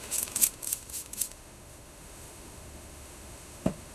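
Handling at a wooden top bar hive: a quick run of short, scratchy scrapes and rustles in the first second and a half, then a single knock near the end.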